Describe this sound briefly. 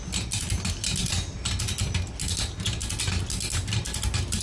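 Rapid small metallic clicks and rattles from a 1-inch ratchet tie-down buckle as polyester webbing is threaded and pulled through it by hand.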